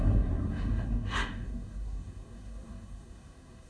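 A woman's short, sharp gasp about one and a half seconds in, with a fainter breath just before it, over a low rumble that dies away.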